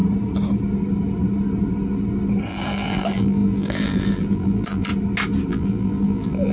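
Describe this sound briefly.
A steady low hum.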